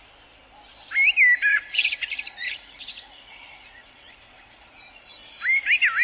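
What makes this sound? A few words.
songbird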